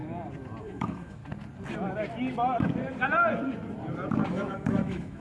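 Men's voices shouting and talking across the court, broken by four sharp slaps of a volleyball being struck by hand.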